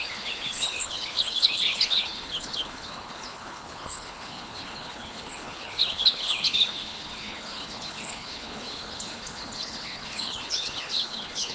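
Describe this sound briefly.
Several songbirds singing faintly, overlapping quick runs of high chirps and trills that come and go, over a soft steady background hiss.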